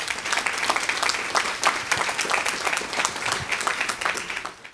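Audience applauding, many hands clapping at once; the applause dies away near the end and then cuts off.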